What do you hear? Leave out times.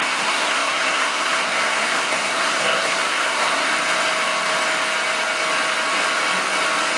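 Circa 1948 Gorton 8-1/2D milling machine running: a steady mechanical whine with a broad hiss.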